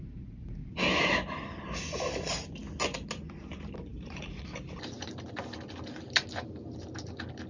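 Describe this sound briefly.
Close-miked eating: crisp bites and wet chewing of a whole kiwi with its skin on.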